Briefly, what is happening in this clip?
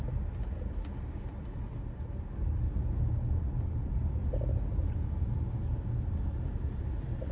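Steady low rumble of a car driving: engine and road noise.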